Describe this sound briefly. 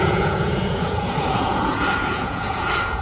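Airbus A321 twin-jet airliner on final approach with its landing gear down, flying low overhead.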